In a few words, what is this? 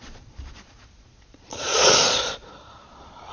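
breath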